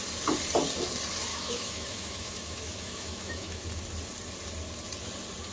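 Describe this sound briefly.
Soaked basmati rice frying in hot ghee with whole spices, sizzling, with scrapes and taps of a plastic spatula stirring it in an aluminium pot.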